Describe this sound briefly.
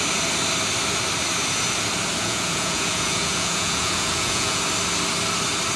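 Boeing 737-800's CFM56-7B turbofan engines running at idle as the airliner taxis in: a steady jet rush with a high, constant whine.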